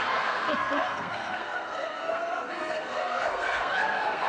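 Audience laughing, strongest at first and easing off a little after a second or two.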